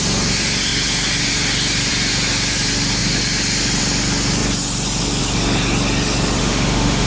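PyroLance ultra-high-pressure water jet cutting into a solid brick: a loud, steady hiss of the jet, with a low pulsing drone beneath it that does not let up.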